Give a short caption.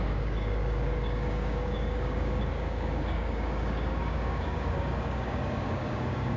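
Bus running on the road, its engine and drivetrain making a really loud noise.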